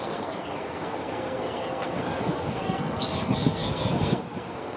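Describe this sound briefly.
A chorus of many wild songbirds calling from bare trees overhead: short high chirps and quick rattling trills from several birds, overlapping, over a steady outdoor background hiss.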